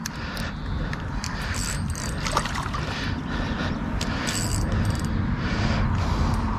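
Baitcasting reel being worked with scattered small clicks while a hooked pike swirls and splashes at the surface, over a steady low rumble.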